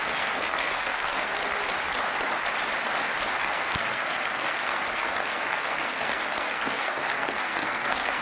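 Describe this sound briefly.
Large audience applauding steadily.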